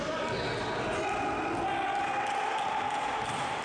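A basketball being dribbled on the court floor during a game, with players' voices calling out in the hall.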